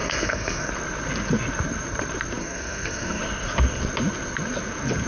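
Steady high-pitched drone of rainforest insects, with scattered light taps and knocks from people moving on a wooden boardwalk.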